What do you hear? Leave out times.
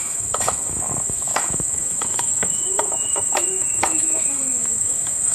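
Steady high-pitched insect chorus, with a few short plastic clicks as cable plugs are pushed into a small battery pack.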